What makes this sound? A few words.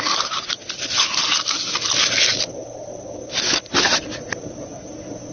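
slime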